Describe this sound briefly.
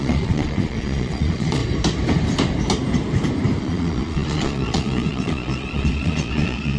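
Two coupled Class 707 Desiro City electric multiple units pulling out and passing close by: a steady rumble of wheels on rail, with rapid clicks and clacks as the wheels run over the points.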